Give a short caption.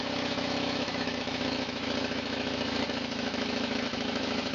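1925 Harley-Davidson JDCB's F-head V-twin engine starting and running steadily, the first time it has run in decades.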